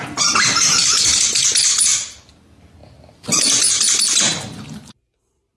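Dogs scrambling on a tiled floor, claws scrabbling and squeaking in two noisy bursts, cutting off suddenly about five seconds in.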